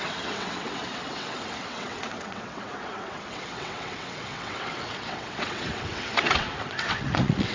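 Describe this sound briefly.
BMX bike ridden on asphalt, its tyres rolling with a steady noise.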